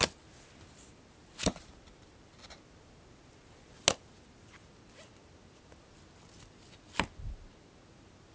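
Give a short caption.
Playing cards being drawn from a deck: short, sharp card snaps and slaps at irregular intervals, some coming in quick clusters, with quiet between them.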